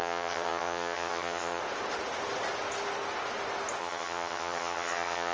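Steady outdoor hiss with a small bird's short, high chip note repeating about once a second.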